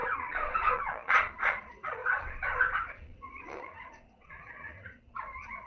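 A flock of budgerigars chirping and chattering, many short calls overlapping. The chatter is busiest for the first three seconds, thins out, then picks up again near the end.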